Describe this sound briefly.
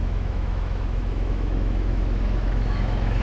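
Engine noise of a passing vehicle.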